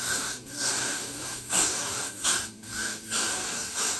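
Got2b Glued aerosol hairspray hissing out of the can in several bursts with short breaks between them.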